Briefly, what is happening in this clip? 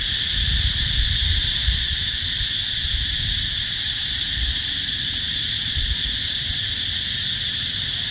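Steady, high-pitched insect chorus droning without a break, with uneven low rumbles coming and going underneath.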